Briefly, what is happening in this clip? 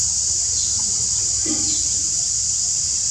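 Steady, high-pitched drone of a forest insect chorus, with a few faint clicks now and then.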